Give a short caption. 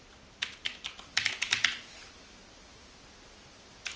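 Computer keyboard being typed on in short bunches of keystrokes with pauses between them.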